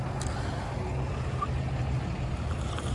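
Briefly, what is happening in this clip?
A motor vehicle running: a steady low rumble.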